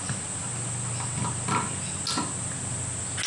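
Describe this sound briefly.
Small metal parts of a model steam engine's valve gear clicking and clinking as the brass slide valve and steam chest are handled and fitted by hand: scattered light taps.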